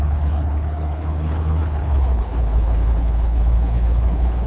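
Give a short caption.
Car driving, with a steady low engine and road rumble.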